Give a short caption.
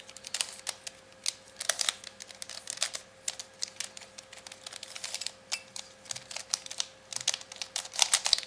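A plastic 3x3x3 mirror cube (an irregular shape-shifting Rubik's-type cube) being turned by hand during a solve: quick, irregular clusters of clicks and clacks as its layers snap round.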